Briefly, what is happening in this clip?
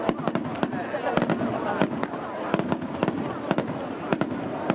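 Fireworks display.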